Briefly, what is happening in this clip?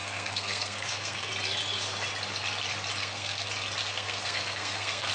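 Gram-flour-battered green chillies (mirchi bajji) deep-frying in hot oil.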